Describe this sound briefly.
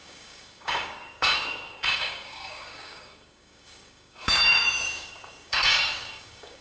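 Heavy steel pieces clanging together, about five hard strikes in all, each ringing briefly.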